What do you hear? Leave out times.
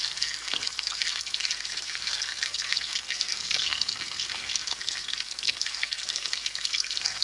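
Water trickling steadily down a small rock-cascade garden fountain.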